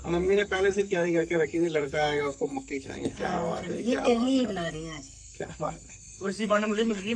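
People talking, with a steady chorus of crickets chirping underneath.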